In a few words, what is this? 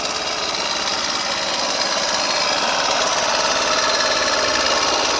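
scooter engine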